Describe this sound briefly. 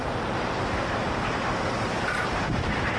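Steady hum and rushing of airport apron machinery.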